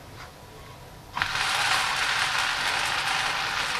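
Kefir crepe batter sizzling as it is ladled into a hot, ungreased non-stick frying pan: a steady hiss that starts suddenly about one and a half seconds in, after near silence.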